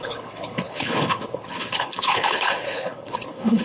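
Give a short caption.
Close-up eating of cup noodles: irregular small clicks and crinkles of chopsticks against a paper noodle cup, with slurping and chewing.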